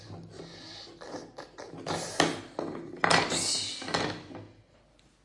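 Handling noise close to the phone's microphone: light taps and knocks on a wooden tabletop, then two loud rustling, scraping bursts as fabric rubs over the phone, before it goes nearly quiet.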